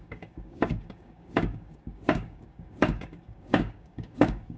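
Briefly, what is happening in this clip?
Kitchen knife slicing a cucumber on a plastic cutting board.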